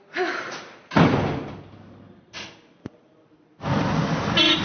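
A door slams shut about a second in. About a second before the end, the steady noise of an auto-rickshaw ride through street traffic cuts in abruptly.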